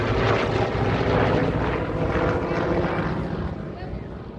Sound effects > Vehicles
AEROMil-CU Corsair, Skyraider, Two Planes Pass By Nicholas Judy TDC
A Corsair and a Skyraider passing by. Recorded at the Military Aviation Museum in Virginia Beach in Summer 2021.